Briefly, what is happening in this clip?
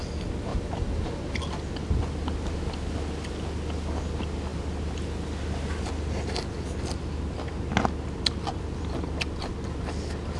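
Close-miked mukbang eating: a person biting and chewing a spicy som tam of field snails and raw shrimp.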